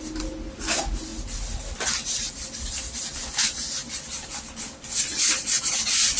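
Paintbrush dragging green paint across a sheet of paper in a series of soft, scratchy strokes, growing louder and closer together in the last second and a half.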